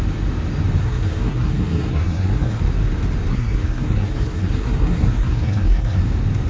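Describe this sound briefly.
A car driving along a snow-covered road, heard from inside the cabin: a steady low rumble of engine and tyres, with a few faint clicks.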